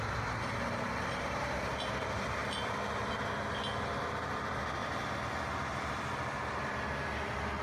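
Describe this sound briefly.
Semi tractor-trailer's diesel engine running at low speed as it manoeuvres.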